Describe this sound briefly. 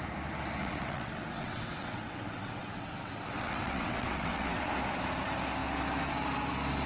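Diesel engine of a Volvo articulated lorry running at low speed as it hauls a fairground ride trailer past, with other heavy lorries idling behind.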